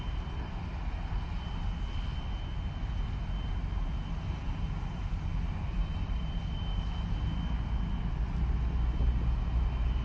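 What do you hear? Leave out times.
Steady low engine rumble from harbour vessels working across the water, with a thin high whine held steady above it.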